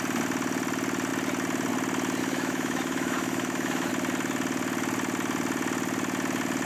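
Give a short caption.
Single-cylinder diesel engine of a concrete block machine running steadily at a fast idle.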